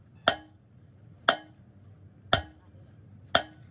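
Hammer striking metal four times, about once a second, each blow ringing briefly.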